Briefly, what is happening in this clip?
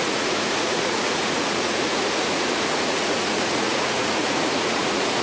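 Alpine mountain torrent rushing and cascading over boulders: loud, steady whitewater noise.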